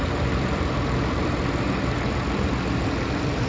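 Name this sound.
car engine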